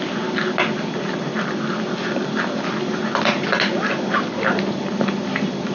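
Pembroke Welsh Corgi puppy eating dry kibble from a collapsible silicone bowl: faint, scattered crunches and clicks, with a few together about three seconds in.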